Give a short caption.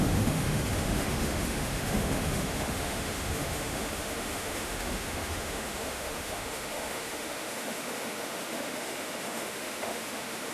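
Steady rainfall.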